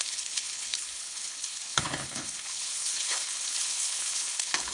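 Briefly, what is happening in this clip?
Chopped collard greens and onions sizzling in hot olive oil in a skillet, with a steady hiss. A metal slotted spoon clinks and scrapes against the pan now and then as the greens are turned.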